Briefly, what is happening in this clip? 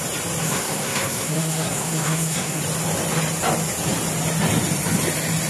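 Concrete batching plant machinery running: a steady hiss over a low hum, with scattered knocks.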